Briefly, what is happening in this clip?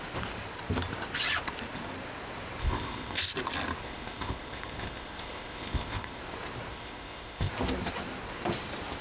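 Scattered knocks, clicks and rustles of handling.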